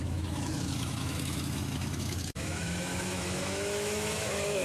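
Car engine at high revs with tyre-spin noise during a smoky standing-start launch. After a cut about two and a half seconds in, a car accelerates hard from a launch, its engine pitch climbing steadily, with a brief dip near the end.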